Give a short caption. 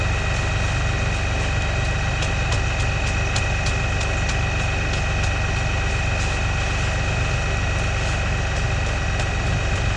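LS compact tractor's diesel engine idling steadily, with a constant whine running over the low rumble.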